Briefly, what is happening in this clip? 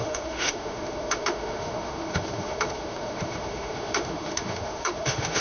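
Table knife scraping and tapping as hard butter is spread on a split panini roll on a plate.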